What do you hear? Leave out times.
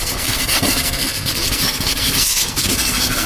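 Pen scratching across paper in a run of writing strokes, swelling and fading with each stroke.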